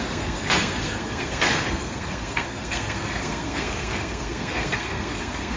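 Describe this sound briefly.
Steady road rumble of a vehicle driving across a suspension bridge, heard from inside the cabin.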